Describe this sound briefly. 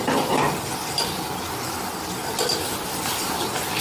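Steel spoon stirring soaked flattened rice into fried onions in an aluminium pot, knocking against the pot in a dozen or so irregular clinks over a steady low sizzle of the frying mixture.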